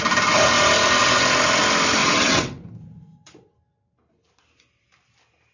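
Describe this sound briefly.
Cordless drill driving screws into wood. It goes in a few short trigger bursts.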